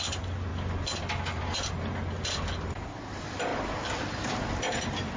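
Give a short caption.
Hino 500 truck's diesel engine running as the low-bed truck moves off.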